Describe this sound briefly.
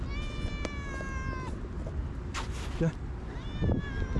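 Hungry grey tabby stray cat meowing for food.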